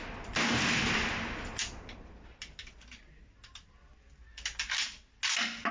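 A single shot from an M1 Garand .30-06 rifle about half a second in, echoing and dying away over about a second, following on from the tail of the previous shot. Near the end come several quieter, sharp metallic clacks with a brief ring as the rifle's action is handled.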